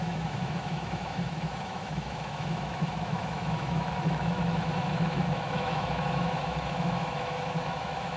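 A motor vehicle's engine running steadily, a low, even drone.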